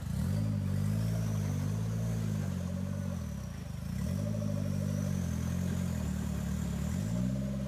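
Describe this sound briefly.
Modified off-road 4x4's engine revving hard under load in deep mud. It comes in about five surges and drops back between them.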